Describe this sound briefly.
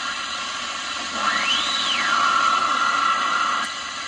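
Static hiss from a Rycom R1307/GR receiver's speaker as its tuning knob is turned across the band.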